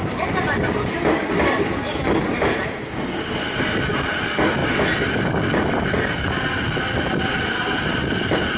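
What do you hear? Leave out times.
JR East E233-8000 series electric train running past and slowing as it arrives at a platform.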